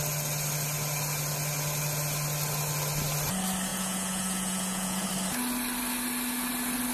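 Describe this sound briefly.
Bench drill press running while drilling holes through a leather sheath.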